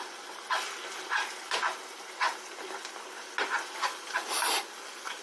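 A cooking utensil scraping and clicking against a nonstick frying pan in short, irregular strokes as ground beef is stirred and broken up in it while it browns.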